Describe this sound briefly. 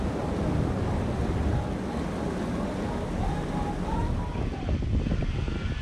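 Wind buffeting the microphone on the deck of a moving cruise boat, over the boat's low rumble and the wash of water along its hull.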